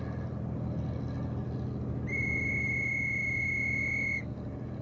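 A steady low mechanical hum fades in. About two seconds in, a loud high-pitched steady whistle tone sounds for about two seconds and cuts off suddenly over the continuing hum.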